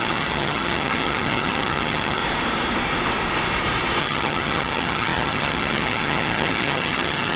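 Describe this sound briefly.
A long train rolling past on the track.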